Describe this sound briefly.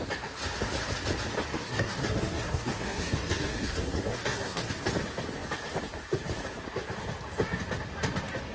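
Passenger train running along the line, heard from on board: a steady loud rumble with the wheels clattering and knocking over the track.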